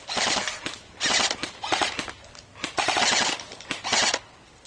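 Airsoft rifles firing on full auto: about five short bursts of rapid shots in quick succession, stopping about four and a half seconds in.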